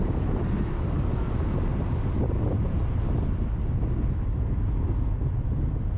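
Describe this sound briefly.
Wind buffeting a moving action-camera microphone over road and traffic noise.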